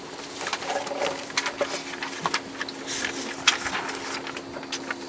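A steady low hum under many scattered light clicks and taps.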